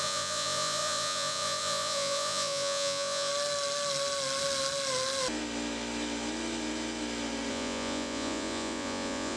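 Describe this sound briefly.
Pneumatic die grinder with a carbide burr running at a steady high whine as it grinds excess braze off a brazed cast-iron part.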